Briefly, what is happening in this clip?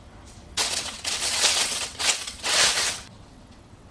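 A disposable plastic piping bag crinkling in several bursts as it is handled and filled with thick chocolate batter, with a silicone spatula scraping against it.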